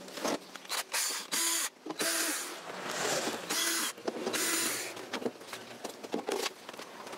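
Sheet-metal cabinet of a mini home theater being taken apart: screws undone and the metal cover handled and slid off, giving irregular scraping, rattling and sharp clicks and knocks.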